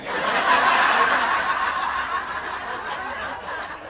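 Audience laughing. The laughter swells within the first second and slowly dies away.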